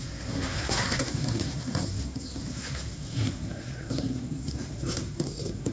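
Kittens nursing at a mother cat's belly: faint scattered suckling clicks and the rustle of fur against fur and fleece. Two faint, thin, falling squeaks come in the second half.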